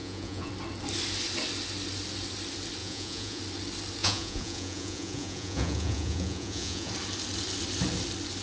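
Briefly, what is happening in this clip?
Gram-flour (besan) batter sizzling in a little hot oil in a non-stick frying pan, a steady hiss, with a silicone spatula now and then tapping and scraping the pan as the batter is spread.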